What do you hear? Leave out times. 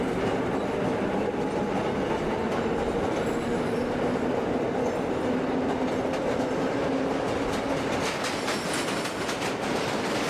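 A vintage 1930s R1–R9 New York subway train running out of a station and through the tunnel: a steady rumble of the cars on the rails.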